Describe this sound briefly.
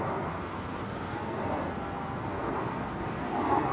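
Boeing 737 airliner on approach with its landing gear down.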